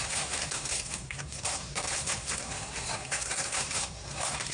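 Baking paper crinkling in quick, irregular crackles as hands press and stretch dough in a paper-lined glass dish, over a low steady hum.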